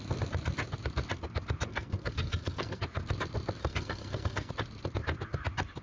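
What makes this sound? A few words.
wood chopping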